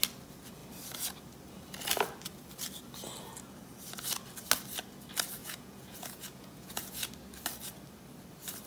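Baseball trading cards being handled and flipped through one at a time: faint, irregular soft clicks and slides of card stock, about two a second.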